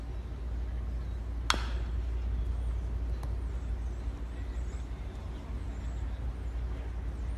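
A metal baseball bat strikes a pitched ball with a single sharp ping about one and a half seconds in, over a steady low rumble.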